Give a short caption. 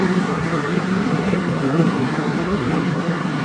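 Steady road and engine noise inside a Mercedes-Benz car's cabin while driving at freeway speed.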